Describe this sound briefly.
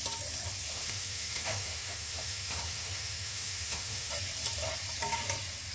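Asparagus, tofu and red chillies sizzling with a steady hiss in a nonstick frying pan, with a spatula scraping and clicking against the pan now and then as the stir-fry is gently turned.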